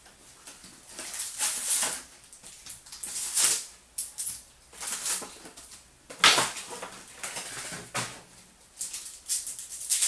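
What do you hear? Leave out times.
Trading card packs being torn open and the cards handled.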